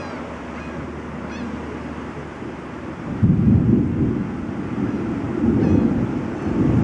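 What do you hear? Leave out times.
Wind gusting against the microphone.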